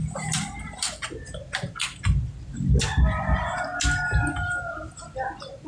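Close-up eating sounds: crisp clicks and crunches of chewing a fried shrimp fritter with rice. About three seconds in, a drawn-out pitched call sounds in the background for about a second and a half.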